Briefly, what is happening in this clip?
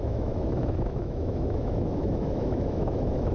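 Loud, steady wind rushing over the microphone of a boat running at speed across open water, with the rumble of the hull and its run beneath.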